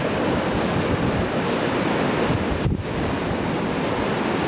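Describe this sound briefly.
Wind blowing on the microphone.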